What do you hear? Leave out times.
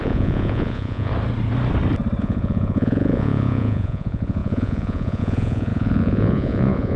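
KTM 690's single-cylinder engine running under load off-road, its pitch rising and falling several times as the throttle is opened and closed.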